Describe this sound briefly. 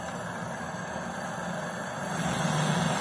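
Handheld gas-canister brazing torch burning with a steady hiss, brazing a filter-drier joint on a fridge's copper tubing.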